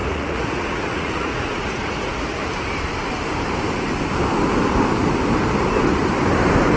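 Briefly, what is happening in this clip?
Steady sea-surf noise from breaking waves.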